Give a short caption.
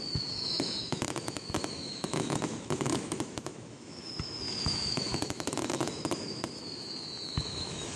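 Aerial fireworks display: a continuous run of bangs and crackling bursts.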